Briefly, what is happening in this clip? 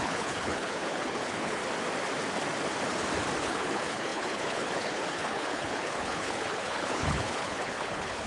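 Shallow mountain stream rushing over rocks, a steady even rush of water.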